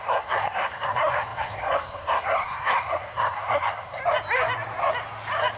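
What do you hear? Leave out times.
A pack of hunting dogs on a wild boar hunt barking and yelping in rapid, overlapping calls, several dogs at once and without letting up.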